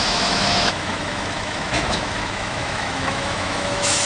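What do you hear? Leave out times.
Excavators working on a construction site.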